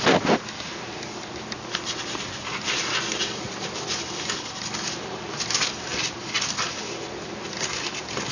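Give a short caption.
Newspaper bedding crackling and rustling as one-week-old Finnish Lapphund puppies squirm and twitch in their sleep.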